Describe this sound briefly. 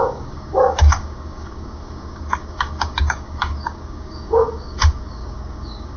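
Computer keyboard being typed on in short, irregular bursts of keystrokes.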